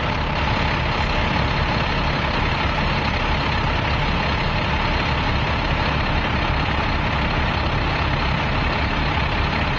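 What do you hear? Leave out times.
Diesel engine of a parked Kenworth fire water tender idling steadily close by, with a faint steady whine over the low rumble.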